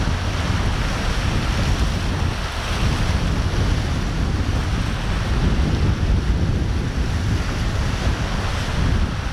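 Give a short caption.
Wind buffeting the microphone over the rushing wash of breaking waves and choppy water.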